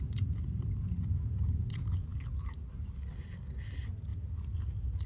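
A person chewing food close to the microphone, with scattered crunches and small wet clicks.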